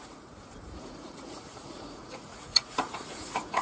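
A few light metallic clicks in the second half, about four, the sharpest near the middle: a steel combination wrench knocking against a fitting on the excavator's engine as it is worked and lifted off.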